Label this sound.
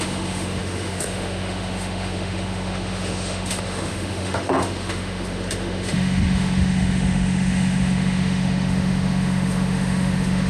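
motor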